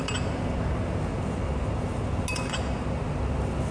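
A few light clinks of tableware being handled on a countertop: one near the start and a quick pair about two and a half seconds in, over a steady low room hum.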